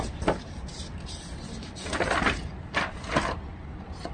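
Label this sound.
paper shredder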